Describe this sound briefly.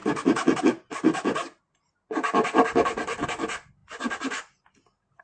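Flat metal hand file rasping across a small piece of wood in runs of repeated strokes, broken off several times by sudden silences.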